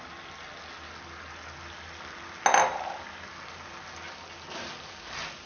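Tamarind-and-spice mixture sizzling steadily in a kadai under freshly added boiled rice, with one sharp clink about three seconds in. Near the end a wooden spatula scrapes and stirs the rice around the pan in a few strokes.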